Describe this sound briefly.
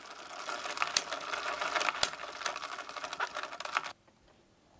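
Addi Express circular knitting machine being hand-cranked, its plastic needles clattering rapidly as they ride around the carriage. A few scattered clicks come first.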